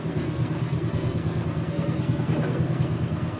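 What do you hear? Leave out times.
Air compressor running steadily with a low hum, feeding a gravity-feed spray gun that is spraying silver metallic base coat; the gun's air hiss comes as a fast pulsing hiss through parts of the spraying.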